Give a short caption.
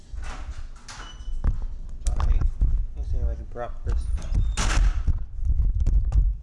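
A person's indistinct voice over a heavy low rumble, with scattered clicks and knocks.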